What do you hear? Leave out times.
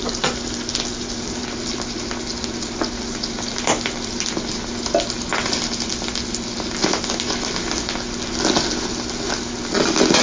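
Thick slices of grilling cheese frying in a pan.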